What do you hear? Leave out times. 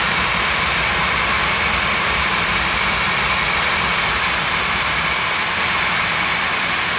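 Boeing 737-800's CFM56 turbofan engines running at idle as the jet taxis in, a steady jet whine and hiss that slowly gets quieter.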